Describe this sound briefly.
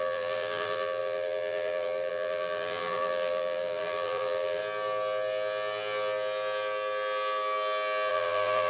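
Federal Signal Thunderbolt 1003 mechanical civil-defense siren sounding a steady alert tone as its horn rotates. The tone holds one pitch and swells louder each time the horn swings round to face the listener.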